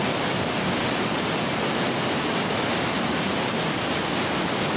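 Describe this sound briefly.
Floodwater of the swollen South Platte River rushing over a submerged water break, a steady, loud noise of churning rapids.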